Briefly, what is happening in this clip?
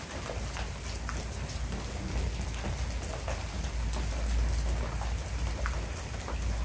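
Steady rain during a thunderstorm, with many individual drops striking a surface.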